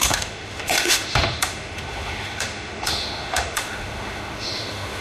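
Irregular sharp clicks and taps of hand tools being handled at a circuit board, about nine of them in the first four seconds, then only a faint steady background.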